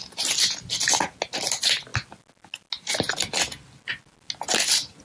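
Folded paper instruction leaflet from a Kinder Joy toy capsule being unfolded and handled, crinkling in a series of short rustling bursts, with a few sharp clicks in between.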